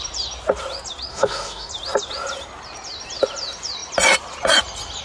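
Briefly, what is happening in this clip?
Cleaver chopping diced tomatoes on a wooden cutting board.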